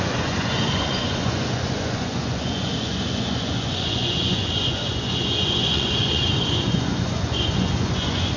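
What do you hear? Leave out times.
Road traffic at a busy city intersection: a steady mix of car and motorcycle engines passing.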